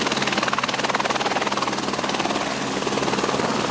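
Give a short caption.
Helicopter coming in to land close to the ground: a steady, dense rush of rotor and engine noise as its downwash blows up dust.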